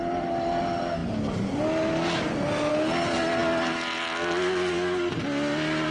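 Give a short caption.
Toyota Hilux rally-raid car's engine revving hard at speed on a dirt track, revs rising and falling with gear changes.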